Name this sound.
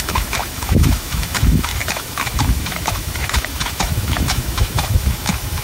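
horse hooves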